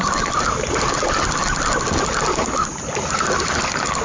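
Spinning reel being cranked to bring in a hooked fish, a fast, even ticking. A steady high insect drone runs underneath.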